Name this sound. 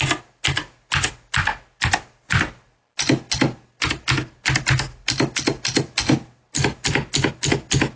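mechanical keyboard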